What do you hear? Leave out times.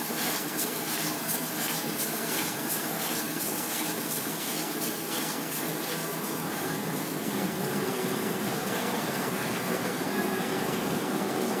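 2006 Komori Lithrone LS 529+C five-colour sheetfed offset press with coater running: a steady machine hum with several held tones.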